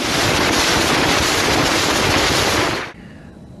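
A loud, even rush of noise from battlefield weapon fire kicking up a large dust cloud. It lasts about three seconds and then stops abruptly.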